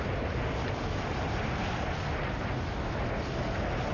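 Snowmobile running steadily at cruising speed, around 60 mph, its engine drone mixed with a steady rush of wind and track noise.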